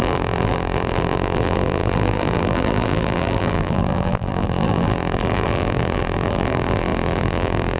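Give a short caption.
Single-cylinder clone four-stroke kart engine running hard on board.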